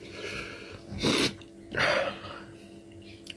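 A man sneezes once, sharply and loudly, about a second in, with quick breaths before and after. The sneeze is set off by the heat of the Carolina Reaper chilli peppers he is eating.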